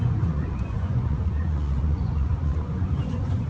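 Honey bees buzzing around an opened nuc box and hive as their frames are moved, a steady low hum.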